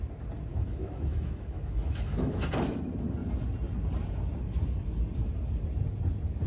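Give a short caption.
Freight train of loaded centerbeam flatcars rolling past: a steady rumble of steel wheels on rail with regular clicking over the rail joints.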